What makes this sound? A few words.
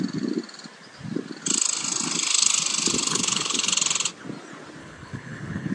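hiker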